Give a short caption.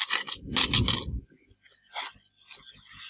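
A hand mixing flour into a soft buttery dough in a clay bowl.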